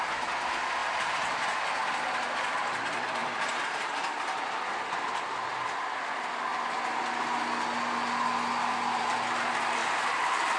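Modern Marx tinplate toy train running on three-rail tubular track: a steady running noise of wheels and motor, getting a little louder near the end as the cars pass close by.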